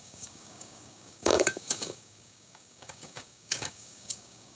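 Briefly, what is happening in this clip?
Hollow plastic surprise eggs knocking and clattering against each other as a hand handles and rummages through a heap of them: a few short, separate clatters.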